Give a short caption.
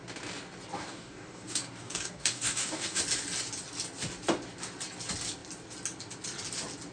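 An onion being trimmed and peeled by hand: irregular crinkly crackles and clicks of the dry onion skin, in two long clusters with a lull in between.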